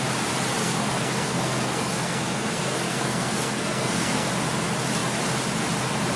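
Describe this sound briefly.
Motorboat under way at speed: a steady low engine drone under an even rush of wind and water noise.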